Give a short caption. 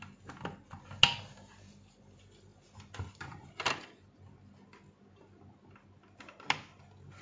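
Plastic parts of a steam iron being handled and fitted back together during reassembly: scattered clicks, knocks and rattles.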